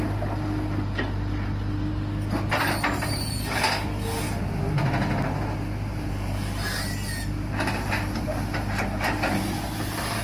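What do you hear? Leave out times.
Long-reach crawler excavator's diesel engine running steadily under load with a low drone, while its hydraulic arm works the bucket through mud and silt in a drainage ditch, giving intermittent knocks, clanks and scrapes.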